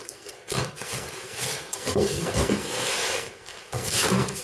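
Cardboard shipping carton being cut and torn open by hand: a series of scraping, tearing and rustling bursts of cardboard, the loudest near the end.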